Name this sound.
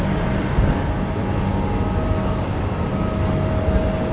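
street ambience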